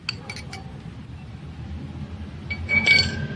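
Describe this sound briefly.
Light metallic clinks of a miniature wire whisk against a small stainless steel bowl.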